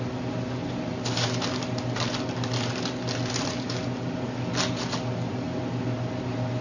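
Paper crinkling and rustling in several short bursts as hardened homemade cough drops are peeled off it, over a steady low hum.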